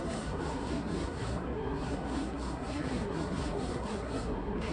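A wipe rubbed briskly back and forth on the bare skin of a forearm, scrubbing off eyeshadow swatches. A faint, even scrubbing in quick repeated strokes.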